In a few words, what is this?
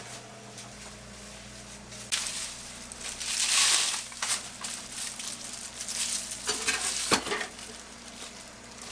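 ice shaver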